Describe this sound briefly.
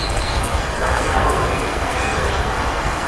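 Outdoor park ambience: a steady low rumble with faint, scattered bird chirps.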